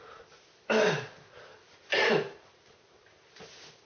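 A man coughs twice, about a second apart.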